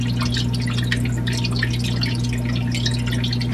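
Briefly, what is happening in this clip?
Aquarium filter running: water trickling and dripping over a steady low pump hum.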